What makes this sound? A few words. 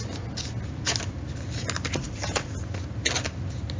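card handling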